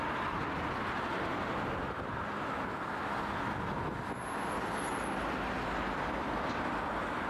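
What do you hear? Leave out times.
Airbus A380's four jet engines running on final approach as the airliner passes low over the runway threshold to land.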